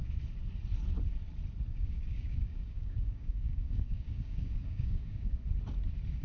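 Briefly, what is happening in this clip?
Storm-force wind buffeting the microphone in a heavy, steady low rumble, over the hiss of breaking seas and water rushing along the hull of a Contessa 35 sailing yacht.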